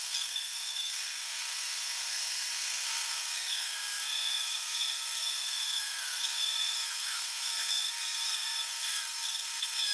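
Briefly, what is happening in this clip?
Handheld rotary tool with a diamond cutoff wheel cutting into a wooden frame: a steady high-pitched whine that dips briefly in pitch now and then as the wheel bites into the wood.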